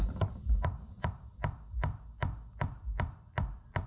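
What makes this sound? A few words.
hammer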